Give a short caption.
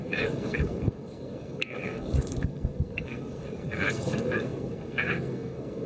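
Wind rumbling on a body-worn camera's microphone, with scraping and handling knocks. Brief high-pitched sounds break in several times.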